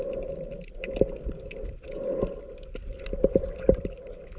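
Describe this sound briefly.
Sea water heard underwater.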